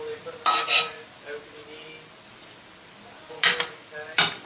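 A metal spoon stirring sauce in a stainless steel pot, clinking sharply against the pot's side a few times, the two loudest clinks near the end.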